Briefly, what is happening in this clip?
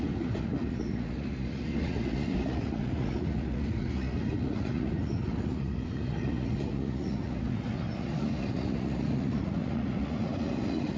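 Intermodal freight train's double-stack container cars and trailer-carrying flatcars rolling past, a steady loud noise of steel wheels running on the rails.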